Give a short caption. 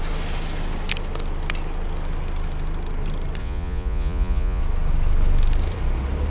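Steady low rumble of a vehicle's engine and road noise from inside the cab as it slows to a crawl.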